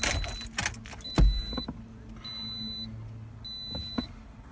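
The Toyota Corolla's dashboard warning chime beeps over and over, one high half-second beep about every 1.2 seconds, as the ignition is switched on. Keys rattle in the first second, and a loud thump comes about one and a half seconds in.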